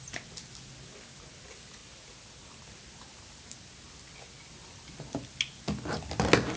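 Small plastic dipping-sauce cup being handled and set down on a table: a couple of faint clicks, then a cluster of crackling plastic and knocks over the last two seconds.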